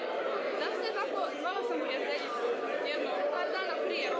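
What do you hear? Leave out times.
Many people talking at once in a crowded room, a steady babble of overlapping voices in which no single speaker stands out.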